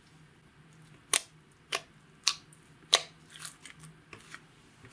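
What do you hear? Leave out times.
Slime being pressed, folded and stretched by hand.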